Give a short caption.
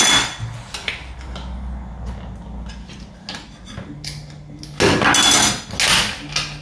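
Plastic scraper and metal knife blade prying a large PLA 3D print off a printer bed sheet: irregular sharp clicks, scrapes and snaps as the print is worked loose, a few of them loud, some with a brief metallic ring.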